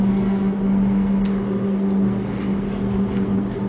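A steady low hum throughout, with a few faint clicks of small metal parts being handled on a disassembled PT99 airsoft pistol frame, one about one and a half seconds in and another near the end.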